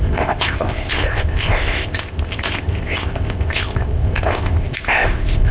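Close-miked eating of braised meat on the bone: chewing and tearing with frequent short wet clicks and smacks, over a low steady hum.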